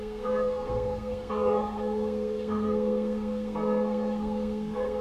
reichwalde, robert koch str, country camp for school pupils, morning bells
early in the mornig, the bells of the nearby church
soundmap d - social ambiences & topographic field recordings
17 September, 09:24